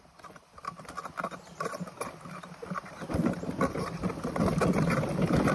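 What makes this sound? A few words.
toy wheels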